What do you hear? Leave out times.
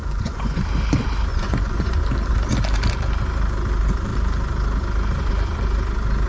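12 V electric inflatable-boat pump running steadily as it inflates the dinghy.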